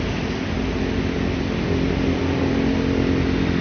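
A motor engine running with a steady hum that slowly grows louder.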